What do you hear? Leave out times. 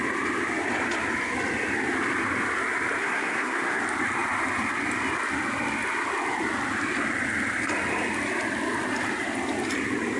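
Steady rushing of muddy rainwater runoff streaming over grassy slopes and down a dirt path after heavy rain.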